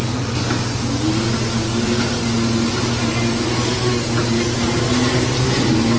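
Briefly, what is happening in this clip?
Milkshake spindle mixer running, its motor tone wavering as it blends.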